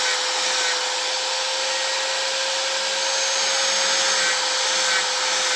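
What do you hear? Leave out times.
Power sanding disc running steadily with a high motor whine, abrading a piece of sonokeling root wood held against it; the whine dips slightly in pitch now and then over a constant gritty hiss.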